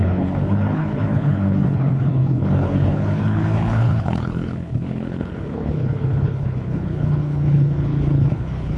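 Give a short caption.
Yamaha Raptor 660 quad's single-cylinder four-stroke engine revving under acceleration, its pitch climbing and dropping repeatedly through the gear changes.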